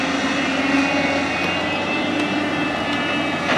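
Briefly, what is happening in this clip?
JCB crawler excavator's diesel engine running under load, with a whine that rises and falls as the boom and bucket move. A few sharp knocks come through as the bucket works the hillside.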